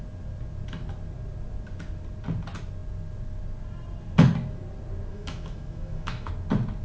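Computer keyboard keys pressed one at a time: about eight separate clicks, a second or so apart, the loudest about halfway through, over a faint steady hum.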